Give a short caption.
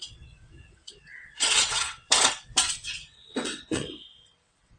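Steel slotted skimmer clinking against a steel frying pan and bowl as the last batch of fried nimki is lifted out of the oil and tipped out, the crisp pieces clattering.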